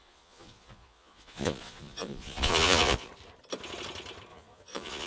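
Sachs snowmobile engine being pull-started with its recoil starter: several separate bursts of cranking, the longest and loudest lasting about half a second near the middle, without the engine settling into a steady run.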